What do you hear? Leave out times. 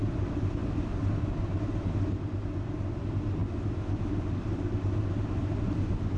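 Wind buffeting the microphone over the low, steady drone of a river cruise ship's engines, heard from the open deck under way.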